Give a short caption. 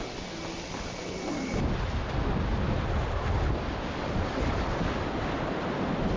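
Rushing whitewater rapids splashing around a kayak's bow, heard close up from a camera on the kayak.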